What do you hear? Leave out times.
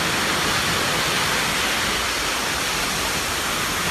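Steady, even rush of ocean surf breaking on a sandy beach.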